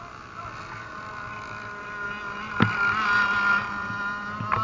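Small two-stroke petrol engine of an RC racing boat buzzing at speed across the water: a high, thin whine that wavers in pitch. A sharp click comes near the middle, and the engine grows clearly louder after it.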